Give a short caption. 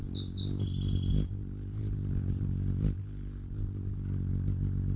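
A steady low hum, typical of a hummingbird's wings hovering close to the feeder, rising and falling in strength.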